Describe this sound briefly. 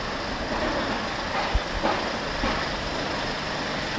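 Street ambience: a small truck's engine running close by, with scattered voices of passers-by.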